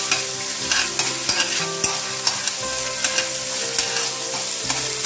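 Crushed ginger and garlic sizzling in hot olive oil in a stainless steel pan, being sautéed until lightly browned. A metal spoon stirs through them, clicking and scraping against the pan again and again.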